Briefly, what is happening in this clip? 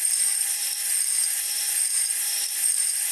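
Cordless drill spinning a spring-loaded hone inside a 250cc ATV cylinder, its stones grinding on the glazed bore to leave a cross-hatch.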